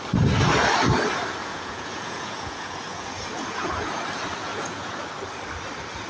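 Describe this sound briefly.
Small sea waves breaking and washing over a rocky, seaweed-strewn shore.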